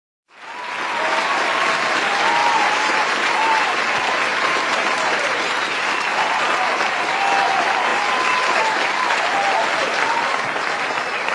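Crowd applauding, with scattered cheering voices. It starts suddenly about half a second in and holds steady.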